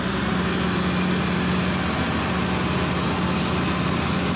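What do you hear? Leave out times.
Kubota diesel tractor engines running steadily under load as they drive rotary tillers through a flooded paddy, a low hum under a steady hiss.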